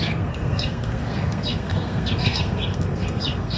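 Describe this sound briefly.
Sparrows chirping: many short, high chirps come and go over a steady low rumble.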